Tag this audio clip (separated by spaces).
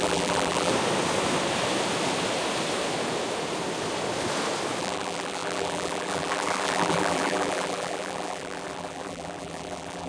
close lapping ocean splash portugal sea